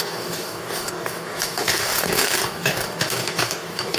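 Irregular small clicks and rustles, thicker in the second half, over a steady low hum of the room.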